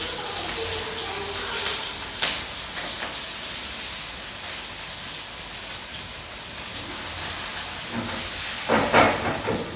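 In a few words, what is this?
frying food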